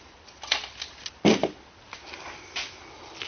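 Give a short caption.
Light, irregular clicks and clinks of small metal engine cam caps being handled and set down one after another.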